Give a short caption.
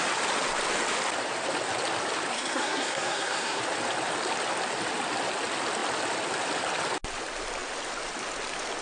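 Shallow rocky desert creek, running with monsoon runoff, rushing and splashing over boulders in a steady roar of water.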